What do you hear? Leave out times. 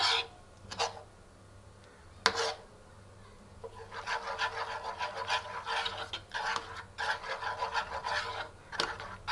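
Metal spoon scraping and stirring thick white sauce in a steel pan, in irregular rasping strokes with a couple of short pauses.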